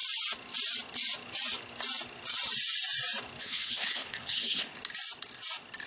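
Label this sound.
spray can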